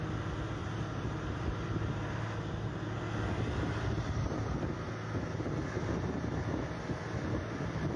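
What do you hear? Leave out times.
Tractor's diesel engine running steadily while driving, a constant low drone heard from inside the cab, with road and wind noise.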